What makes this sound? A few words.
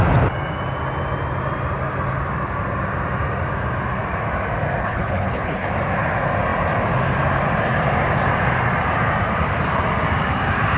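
jet airliner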